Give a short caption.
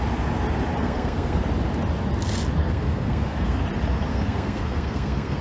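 Steady city traffic noise with a low rumble.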